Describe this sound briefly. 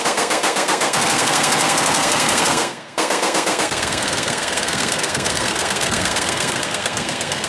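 A long burst of full-auto rifle fire from an HK G3-type rifle.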